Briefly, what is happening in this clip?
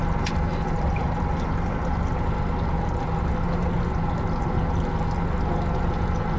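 Boat motor running steadily, a constant hum with a high whine over a low rumble, with a few sharp clicks over it.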